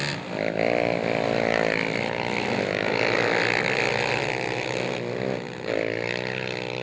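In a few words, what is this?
ATV engine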